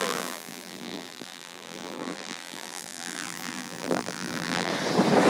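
Wind rushing over the microphone mixed with the hiss and scrape of snowboards sliding on snow, swelling louder towards the end.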